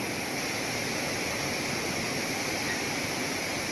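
Steady rush of water pouring over the rim of an overfull steel canal and falling in a sheet back into the river below.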